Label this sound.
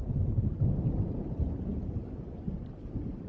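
thunder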